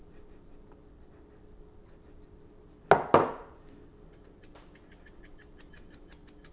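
Glass spice shaker knocked twice on the countertop about three seconds in, then shaken quickly over a bowl of corn: a fast, even rattle of about five or six shakes a second.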